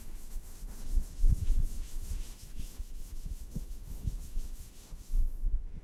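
Blackboard eraser wiping a chalkboard in quick repeated strokes, with dull knocks against the board, stopping suddenly about five and a half seconds in.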